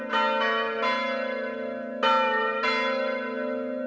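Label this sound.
church bell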